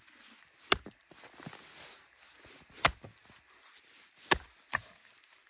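Axe chopping into a log on a stump chopping block, splitting firewood: four sharp chops, the last two close together, with fainter knocks between.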